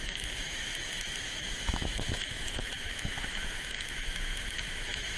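Thin jet of water from a toy fire truck's nozzle spraying into burning cardboard: a steady hiss, with a few sharp crackles and knocks about one and a half to two and a half seconds in.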